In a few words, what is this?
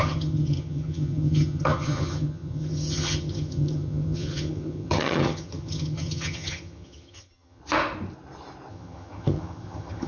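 knife chopping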